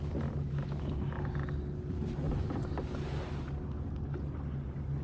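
Steady low hum of a boat motor running, with a few light knocks and clicks of gear against the kayak, the loudest a little past halfway.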